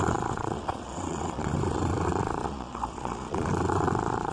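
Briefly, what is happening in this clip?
Domestic cat purring close up while suckling a blanket.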